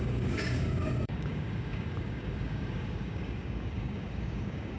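Steady low background rumble, with a short paper rustle about half a second in as a menu page is turned. The sound drops abruptly at a cut, and a quieter, even rumble carries on.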